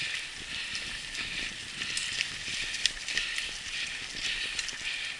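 Mountain bike riding over a dirt singletrack: a hiss of riding noise that swells and fades about twice a second, with scattered sharp rattles and clicks from the bike.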